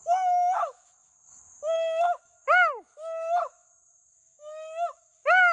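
A series of about seven loud, owl-like hooting calls, each holding or rising in pitch and then sliding down, in an irregular run.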